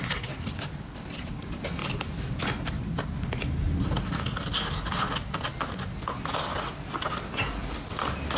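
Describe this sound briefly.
Paper and card being handled: faint crinkles, creases and light clicks as a kraft-paper lid is folded and fitted onto a paper box.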